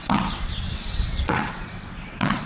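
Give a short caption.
Beach tennis paddles hitting the ball back and forth in a rally.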